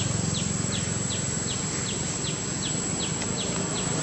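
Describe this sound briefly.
Insects droning steadily in a high, even tone.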